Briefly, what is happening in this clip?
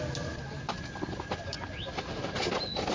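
Sharp clicks and snaps of side-cutting pliers gripping and working at metal rivets in a plastic side skirt, several spread irregularly, with a bird calling in the background.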